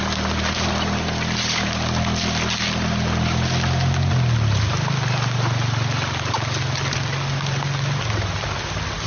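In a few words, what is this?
abaca fibre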